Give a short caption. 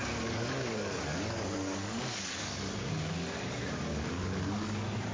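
Engines of off-road 4x4 trucks and ATVs revving hard as they churn through deep mud, several at once, their pitch rising and falling again and again.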